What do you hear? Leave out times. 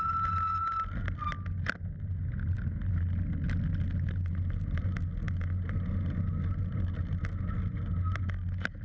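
Cross bike coasting down a concrete path: a steady rumble of wind on the microphone and tyres on the concrete, with scattered clicks and knocks from bumps.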